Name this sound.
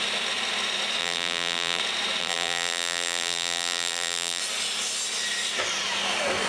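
mitre saw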